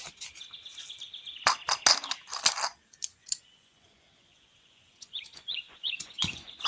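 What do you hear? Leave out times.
Small plastic toys and a plastic capsule being handled: scattered clicks and rattles.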